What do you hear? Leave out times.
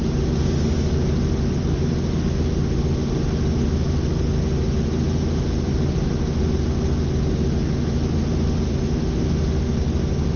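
Helicopter in flight, heard from inside the cabin: a steady, loud drone of engine and rotor, with several low hums held at a constant pitch.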